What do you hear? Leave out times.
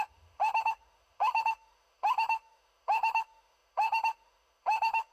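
Barbet call.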